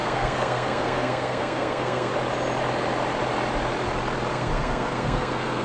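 Air-conditioning condenser unit running: a steady rush of fan noise over a low, even hum.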